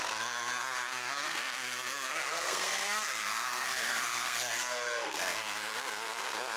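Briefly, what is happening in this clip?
Hillclimb dirt bike engine revving hard through a full run up the slope, its pitch rising and falling again and again.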